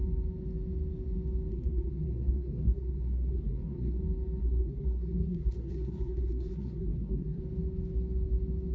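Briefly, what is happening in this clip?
Cabin noise of an Airbus A320 taxiing on the ground: a steady low rumble from the engines and the wheels rolling over the concrete, with a constant engine hum.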